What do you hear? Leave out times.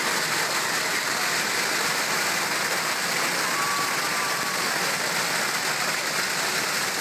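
Long strings of firecrackers going off in an unbroken, dense crackle.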